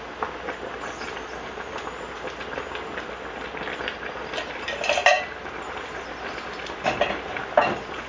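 A stainless pot of canned-mackerel and radish stew boiling with a steady bubbling hiss, broken by a few metal clinks and knocks from the emptied can against the pot, the loudest about five and a half seconds in.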